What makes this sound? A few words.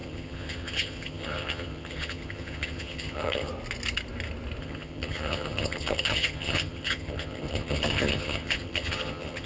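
door handle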